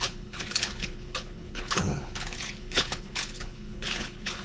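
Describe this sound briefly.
Aluminium foil crinkling and crackling in rapid irregular bursts as it is pulled open and folded back.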